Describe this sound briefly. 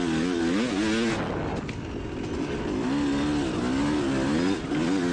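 Yamaha YZ250 two-stroke single-cylinder motocross engine, heard from on the bike, revving up and down in quick rises and falls as the throttle is worked.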